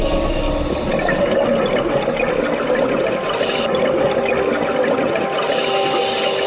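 Underwater sound picked up by a camera in a dive housing: a steady watery rushing and bubbling.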